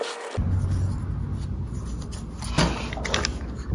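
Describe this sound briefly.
Light pencil scratching and taps on a small basswood lure blank.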